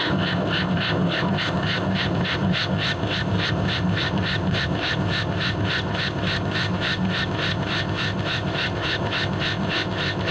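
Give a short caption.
Harrison metal lathe starting up and running with a steady hum, turning down the rough edge of a cylinder cover casting.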